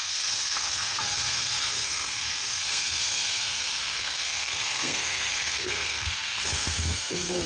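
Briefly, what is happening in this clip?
Hot fat sizzling steadily in an aluminium pot as seasoning and chopped onion fry in it, with a metal spoon stirring and knocking against the pot now and then.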